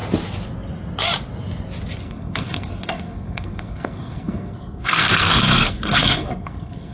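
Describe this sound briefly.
Metal hand tools clicking and clinking against the front brake caliper of a 2012 Mini Countryman S during caliper removal.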